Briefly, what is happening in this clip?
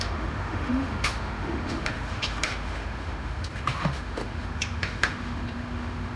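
Close-up chewing and eating mouth sounds, with scattered light clicks and taps of a spoon on a plate, over a faint steady low hum.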